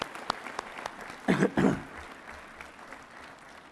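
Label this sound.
applause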